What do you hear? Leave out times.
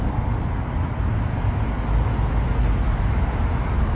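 Steady low rumble of distant engine noise, even throughout with no passing peak.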